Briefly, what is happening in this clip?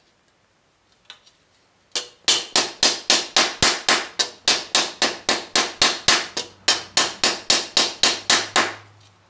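A mallet striking a copper strap laid over a steel stake clamped in a vise, bending it into a curve.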